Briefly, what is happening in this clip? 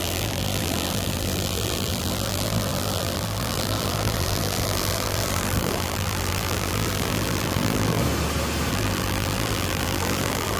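Pressure washers running steadily: a constant low hum under a loud, even hiss of high-pressure water jets spraying onto the steel track and concrete.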